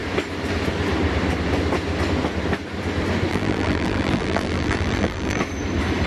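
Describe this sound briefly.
Passenger train coaches rolling along the track, wheels clicking and clattering over the rails with a steady low hum underneath, heard from an open coach window.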